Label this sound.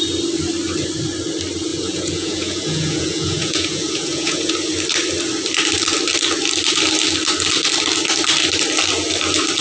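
spatula on pan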